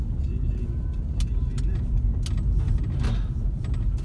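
Car being driven, heard from inside the cabin: a steady low rumble of engine and road noise, with a few faint clicks.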